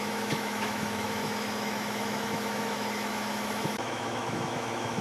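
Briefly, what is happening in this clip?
Workshop power-tool noise: a steady machine hum with scattered clicks and knocks, changing abruptly several times between edited shots.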